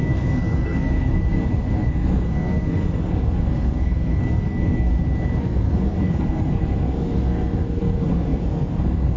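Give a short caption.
Boeing 747-400's General Electric CF6-80C2 turbofans heard from inside the cabin, spooling up to takeoff thrust.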